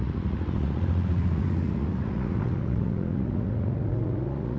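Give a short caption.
City street traffic.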